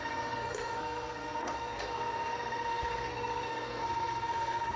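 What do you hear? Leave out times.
Electric mixer running steadily at a constant speed, creaming butter and sugar.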